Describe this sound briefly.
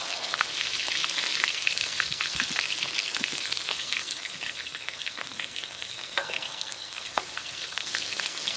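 Whole sugar apples deep-frying in a wok of hot oil: a loud, steady sizzle that starts suddenly as the fruit goes into the oil. A metal spatula stirs among the fruit.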